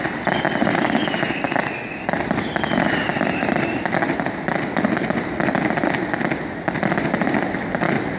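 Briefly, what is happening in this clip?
Fireworks display: a dense, continuous run of shell bursts and crackling.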